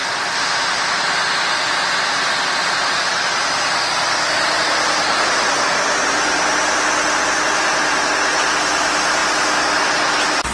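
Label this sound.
milling machine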